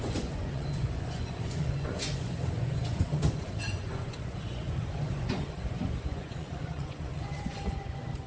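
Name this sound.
traffic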